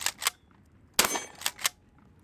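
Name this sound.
shotgun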